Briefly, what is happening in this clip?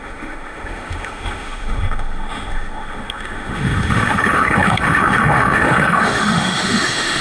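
Underwater sound of a scuba diver breathing through a regulator.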